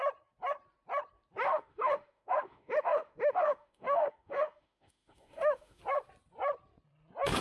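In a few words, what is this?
dog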